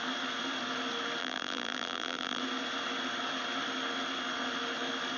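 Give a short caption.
Small electric food processor running steadily at full speed with a constant high motor whine. It is blending garlic, salt and egg white while oil is drizzled in through the feed tube to build the emulsion.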